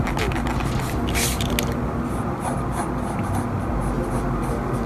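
Mechanical pencil lead scratching on sketchbook paper in a run of short strokes, with one longer stroke a little over a second in.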